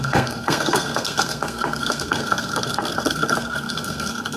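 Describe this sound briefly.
A long-handled spoon stirring iced tea in a glass, clinking against the ice cubes and the glass.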